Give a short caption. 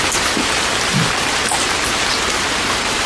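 Steady rain, an even hiss with single close drops striking now and then.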